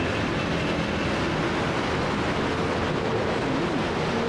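Steady, loud traffic noise of a busy city street, a dense even rumble and hiss of passing vehicles.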